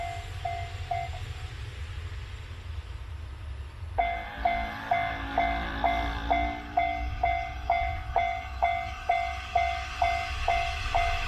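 Japanese level-crossing warning bell ringing about twice a second, the crossing alarm that warns of an approaching train. It stops briefly near the start and starts again, louder, about three and a half seconds in, over a low steady rumble.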